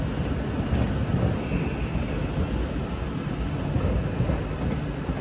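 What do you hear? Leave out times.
Passenger trains moving through the station past the platform: a steady rumble of wheels on the track, with faint ticks over it.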